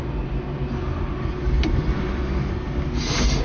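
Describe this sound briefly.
5-ton electric forklift truck running, heard from inside its cab as a steady low rumble.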